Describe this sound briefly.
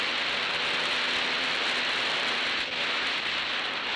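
Heavy wind noise over a helmet-mounted camera on a moving dirt bike, with the bike's engine note underneath.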